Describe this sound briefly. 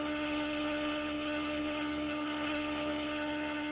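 Hydraulic power unit of a vertical clothes baler running with a steady motor hum.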